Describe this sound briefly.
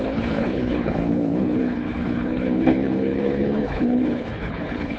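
A 300cc two-stroke enduro motorcycle ridden over rough dirt trail, heard from the rider's helmet camera. The engine revs up and drops back again and again as the throttle is opened and closed, with a few brief dips where it is shut off. Wind rush and trail noise run underneath.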